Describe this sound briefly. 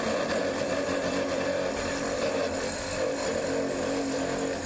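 Electric grinding attachment running a small grinding wheel against the weld joint of a bimetal band saw blade: a steady, loud grinding noise over the motor's whine.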